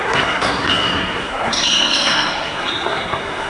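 Basketball game sounds: players' shoes squeaking sharply and repeatedly on the court floor, the ball bouncing a few times, and voices calling.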